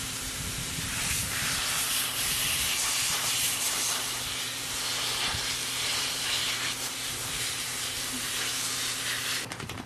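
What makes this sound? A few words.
hose nozzle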